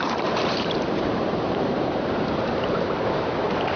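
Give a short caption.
Steady rush of stream water flowing over rocks, an even hiss with no breaks.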